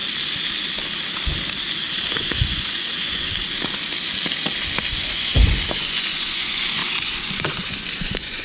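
Rainbow trout fillets sizzling in hot oil in a frying pan on a camp stove: a steady frying hiss with a few faint knocks. The hiss cuts off suddenly near the end, and a single sharp knock follows.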